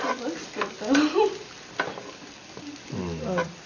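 Brain pieces frying and sizzling in a non-stick pan as they are stirred, with a metal utensil clicking and scraping against the pan several times.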